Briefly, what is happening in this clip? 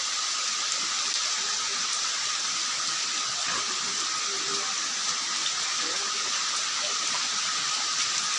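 Steady rain falling on trees and undergrowth, an even hiss.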